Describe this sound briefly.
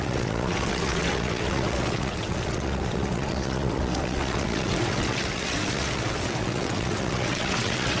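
A steady low mechanical hum, like a running engine, under a hiss that swells and fades a few times.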